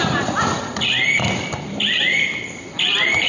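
Sports shoes squeaking on a kabaddi mat as players cut and stop, three sharp squeaks about a second apart, the last the loudest, over players' shouts and thudding footfalls.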